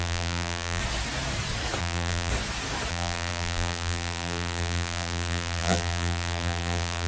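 Steady outdoor hiss with a low rumble underneath, and a single short knock a little past the middle.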